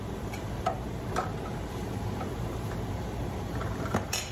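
Steady low hum of a kitchen stove with two pans heating, broken by a few light utensil clicks, the sharpest pair near the end.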